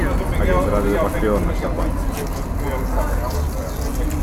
Villanova de Gaia, Porto, cafè
take a coffee
Vila Nova de Gaia, Portugal, 28 July 2010